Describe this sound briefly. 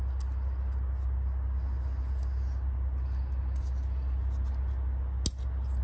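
Metal tools and engine parts being handled.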